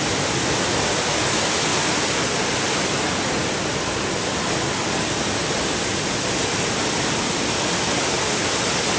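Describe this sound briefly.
Indoor waterfall: a column of water falling two storeys from the Rain Oculus's acrylic bowl and crashing into the whirlpool pool below, a steady, even rush.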